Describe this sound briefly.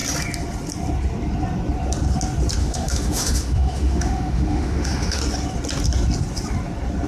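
Paper wrapping and a cardboard box crinkling, with scattered light clicks and taps as hands handle soft rolled pancakes in the box, over a low steady rumble.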